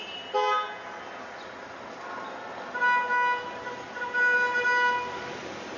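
A vehicle horn honking: a short toot just under half a second in, then a longer honk of about two seconds starting about two and a half seconds in, over steady traffic and machinery noise.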